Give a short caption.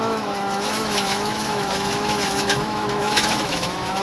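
Rally car engine heard from inside the cabin, run hard on a gravel stage: revs climb and drop repeatedly through gear changes and lifts.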